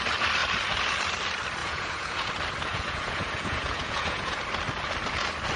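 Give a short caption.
Steady running noise of a motorbike under way: its engine and tyre rumble mixed with an even rush of wind.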